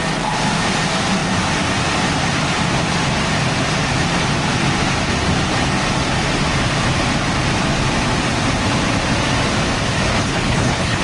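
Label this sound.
car wash dryer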